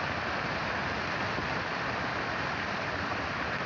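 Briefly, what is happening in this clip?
Landslide of stones and debris pouring down a steep mountainside: a steady rushing noise with no tones.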